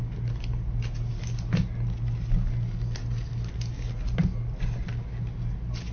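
Trading cards being handled by hand: cards sliding and flicking against each other with soft scattered clicks, over a steady low hum.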